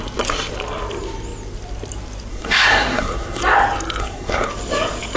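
Soft wet, squelchy handling sounds and small clicks as naan is torn and dipped into creamy methi malai chicken gravy by hand, with two brief louder noises about two and a half and three and a half seconds in.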